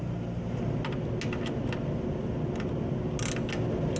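Socket ratchet wrench loosening the top port plug on a Hydro-Gear transaxle: a few scattered metal clicks, then two short runs of rapid ratchet clicking near the end.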